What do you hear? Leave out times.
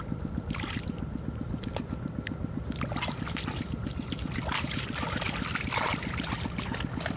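A small engine running steadily, with water splashing and trickling.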